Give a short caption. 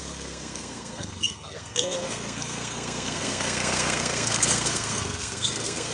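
Badminton doubles rally: sharp racket strikes on the shuttlecock and quick footsteps on the court, heard as a string of separate clicks.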